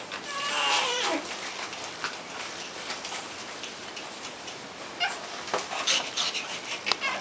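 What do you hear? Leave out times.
Pug puppies whining.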